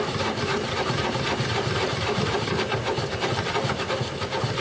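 Plastic CD tray loading mechanism turned slowly by hand at its drive pulley: faint rubbing and scraping of plastic parts with a few light clicks. Its drive belt is loose and worn.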